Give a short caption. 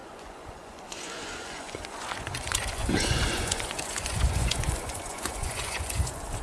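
Irregular knocks, scrapes and thumps of a pick digging into rocky, gravelly soil, over a steady background hiss.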